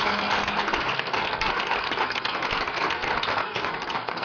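Audience applauding: dense, loud clapping that begins to die down near the end.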